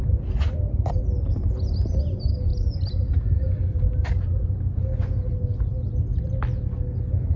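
Outdoor wind rumbling on the microphone, with a few footsteps and knocks on the roof, and faint bird chirps about one and a half to two and a half seconds in.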